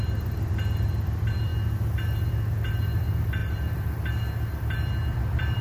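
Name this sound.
diesel locomotive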